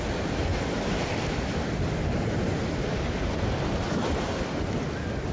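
Sea waves surging and breaking, with wind noise on the microphone. A brief sharp burst stands out about four seconds in.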